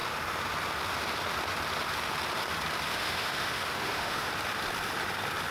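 Water spray pouring down on an elephant and the ground, a steady rain-like hiss. It cuts off abruptly near the end.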